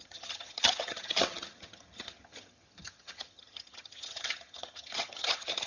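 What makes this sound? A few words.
card pack wrapper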